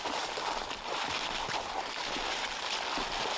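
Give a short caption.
Footsteps crunching and rustling through dry fallen leaves and twigs on a forest floor, an irregular run of crackling steps.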